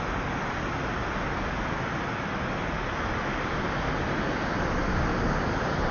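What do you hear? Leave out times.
Snowstorm wind blowing steadily, a rushing noise that rises and falls in gusts, with a few louder low rumbling surges.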